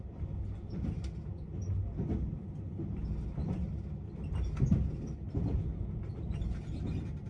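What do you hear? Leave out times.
Cabin noise of an electric limited express train running at speed: a steady low rumble from wheels and rails, with scattered clacks and knocks.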